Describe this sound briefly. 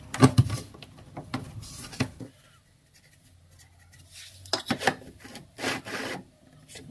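Marker pen strokes scraping on a laminate floor board.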